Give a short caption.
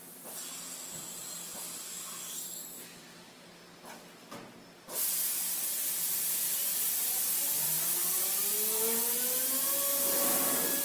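Industrial machine running: a few clicks.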